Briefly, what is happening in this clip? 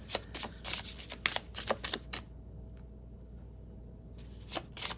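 An oracle card deck being shuffled by hand.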